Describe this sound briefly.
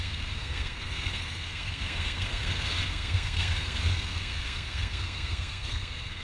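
Motorcycle riding at road speed, heard as steady wind rush on the bike-mounted camera microphone over the low rumble of the engine and tyres.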